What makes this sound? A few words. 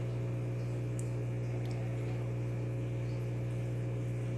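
aquarium pump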